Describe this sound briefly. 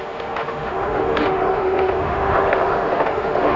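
Skateboard wheels rolling over concrete paving slabs, with sharp clacks of boards popped and landed in flatground tricks.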